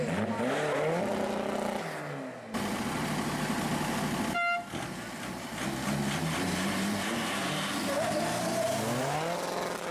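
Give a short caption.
Tuned cars launching and accelerating hard down a drag strip, engine pitch climbing and dropping back again and again as they rev and shift gears. Their tyres spin and smoke at the launch.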